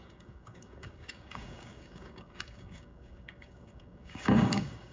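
Hands working an RC truck's battery plug into its speed-controller lead: faint plastic clicks and fiddling with the wires, then one sharp knock about four seconds in.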